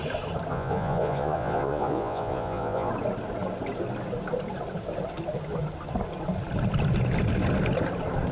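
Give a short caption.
Scuba diver breathing through a regulator underwater: three slow breaths, each a hissing inhale through the demand valve and a low bubbling rumble of exhaled air. A few sharp clicks stand out.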